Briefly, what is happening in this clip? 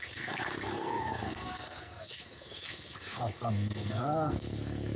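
A man's wordless voice: short hums and exclamations that rise and fall in pitch.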